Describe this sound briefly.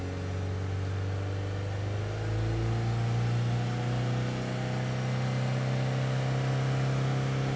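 Mazda 2's 1.5-litre four-cylinder petrol engine running steadily, heard from inside the cabin, with the throttle held slightly open.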